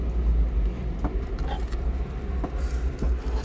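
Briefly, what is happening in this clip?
Newborn kittens nursing on their tabby mother: small scattered suckling clicks and rustles of fur over a steady low rumble.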